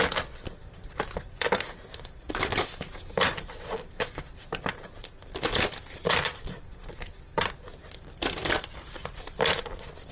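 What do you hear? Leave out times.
A deck of oracle cards being shuffled by hand: a continuous run of quick flicks and slaps of card against card.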